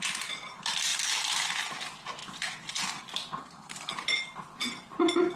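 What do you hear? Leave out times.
Crunching of a hard corn taco shell being bitten into and chewed, in a run of crackly crunches.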